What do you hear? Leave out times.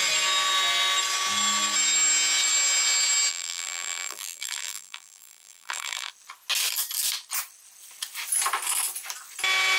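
Table saw running with a steady whine while wood is fed through the blade.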